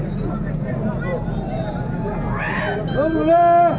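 Wrestling spectators chattering, with one voice letting out a loud, drawn-out shout on a steady pitch for most of a second near the end.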